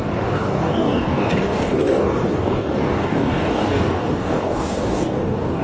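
Jet aircraft flying over, a steady rush of engine noise.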